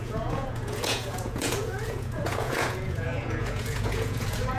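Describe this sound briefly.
Cardboard trading-card hobby box being opened by hand, giving a series of sharp cardboard snaps and taps.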